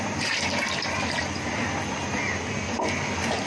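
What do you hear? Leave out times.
Water being poured into a large aluminium cooking pot of rice and meat and stirred in with a wooden spoon.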